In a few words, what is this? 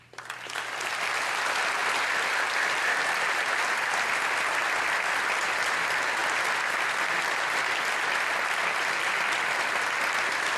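applause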